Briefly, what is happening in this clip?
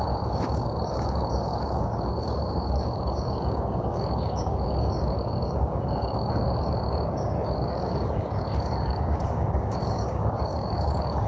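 An insect trilling high and thin in short runs, repeated over and over, over a steady low background noise.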